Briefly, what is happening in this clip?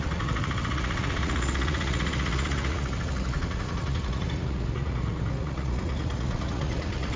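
Vehicle engine running steadily, heard from on board while riding, with constant road and wind noise and no breaks.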